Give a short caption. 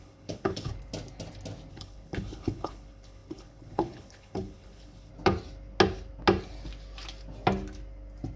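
Wooden spoon knocking and scraping against a large metal cooking pot while stirring a thick groundnut paste, with irregular sharp knocks throughout.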